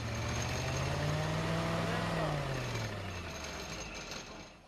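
Kohler Command PRO V-twin engine on a truck-mount carpet-cleaning unit revving up a little higher, then switched off and winding down to a stop about four seconds in, as the final step of its shutdown.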